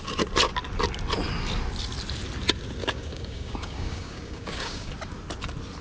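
Scattered metal clinks and knocks as a fishing magnet and its clip are handled and pulled free of a rusty, mud-caked metal find, over a steady low rumble.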